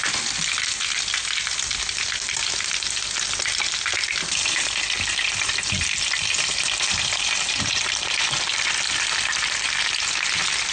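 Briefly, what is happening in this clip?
Fish patties frying in hot olive oil in a pan, a steady sizzle full of small crackling pops.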